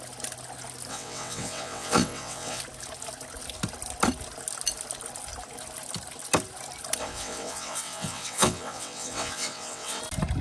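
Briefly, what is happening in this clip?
A cleaver chopping stream snails on a wooden cutting board.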